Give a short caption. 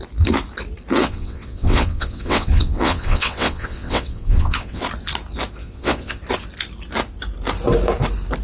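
A person chewing a mouthful of homemade napa cabbage kimchi.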